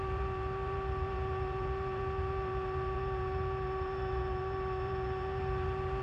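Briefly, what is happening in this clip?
Icon A5's propeller and motor running at a steady cruise, a loud, even pitched drone with overtones that barely changes in pitch, with wind rushing over the camera underneath.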